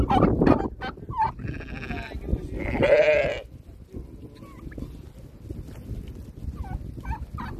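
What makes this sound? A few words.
turkey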